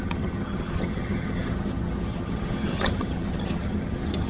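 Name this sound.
dog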